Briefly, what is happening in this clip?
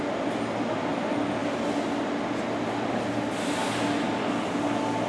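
MTR East Rail MLR (Metro-Cammell) electric train running in the depot: a steady hum.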